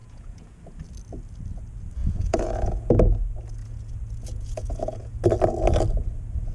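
Rustling and knocking as seaweed is pulled off a freshly caught fish and the fish is handled on a kayak, louder twice: about two seconds in and again about five seconds in. A steady low rumble of wind on the microphone runs underneath.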